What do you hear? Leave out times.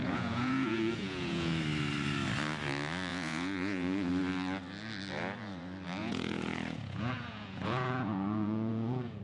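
Four-stroke motocross bikes at speed on a dirt track: the engine pitch climbs, breaks off and climbs again as the riders accelerate, shift and shut the throttle, over and over.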